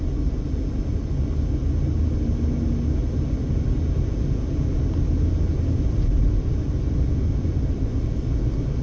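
Steady low rumble of engine and road noise inside the cabin of a moving Mercedes-Benz car, swelling slightly a little after the middle.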